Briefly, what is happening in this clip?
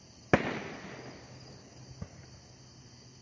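Aerial fireworks.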